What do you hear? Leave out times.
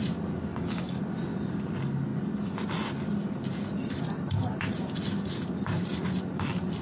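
Stone pestle on a volcanic-stone mortar (ulekan and cobek) pounding and grinding a spice paste.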